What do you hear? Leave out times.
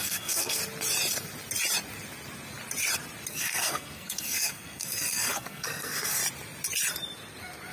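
Metal spatula knocking and scraping against a steel wok while jujube pickle is stirred in its thick bubbling syrup: many irregular clinks.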